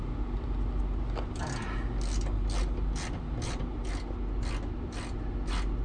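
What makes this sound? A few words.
ratchet wrench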